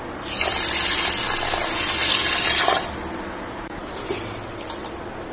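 Tap water runs into a pot of brown rice and green gram for about two and a half seconds to rinse the grains. A few faint clicks follow.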